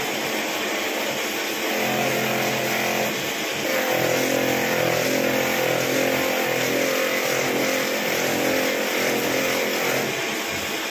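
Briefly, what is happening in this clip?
Belt-driven finishing roller running on an electric motor, with an English willow cricket bat blade pressed against it.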